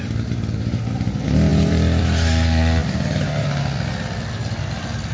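Engine of a brush cutter used for grass-cutting, running steadily; about one and a half seconds in it gets louder with a steady engine note for a second and a half, then eases back to a lower level.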